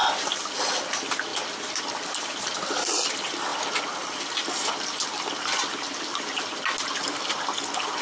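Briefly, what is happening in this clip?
Water splashing and trickling, with many short sharp clicks scattered through.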